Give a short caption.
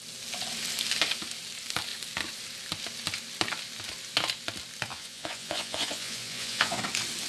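Shredded cooked chicken breast frying in hot oil and onion in a nonstick pan, sizzling, while a silicone spoon stirs it with frequent short scrapes and knocks against the pan.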